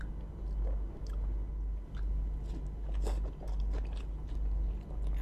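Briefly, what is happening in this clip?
Close-miked chewing and biting of a roti John, a soft fried bread with a meat and egg filling. It is full of wet mouth clicks and smacks.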